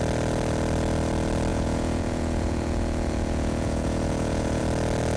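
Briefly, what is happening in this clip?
Royal Enfield Continental GT 650's parallel-twin engine running through an aftermarket Nuke exhaust under way. It pulls through the gears.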